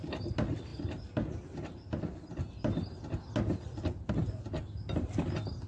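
Hydraulic cab-tilt hand pump on a Mahindra Blazo 31 tipper truck being worked with a lever bar: a short click or clunk on each stroke, about one every three-quarters of a second, as the cab is pumped up.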